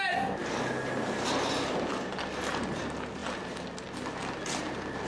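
A semi truck running steadily while it backs a grain hopper trailer, with scattered clicks and crackles from the trailer's wheels, whose brakes had been frozen on and have just been freed. A shouted "good!" comes at the very start.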